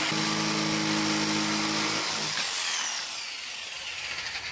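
Corded DeWalt jigsaw running as it cuts out a square hole in plywood, switched off about two and a half seconds in, its motor whine falling as it winds down.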